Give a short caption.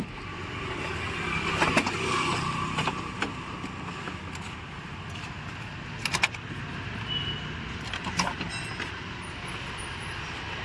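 Plastic door trim being unscrewed and prised off a Maruti Suzuki WagonR's front door, heard as scattered sharp clicks and snaps with handling and rustling of the panel.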